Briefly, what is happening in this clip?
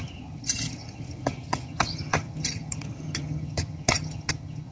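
Knife blade chopping food against a concrete ledge.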